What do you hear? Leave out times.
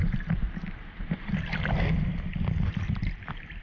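Muffled underwater gurgling and bubbling of water picked up by a camera in a waterproof housing as it moves along the wreck.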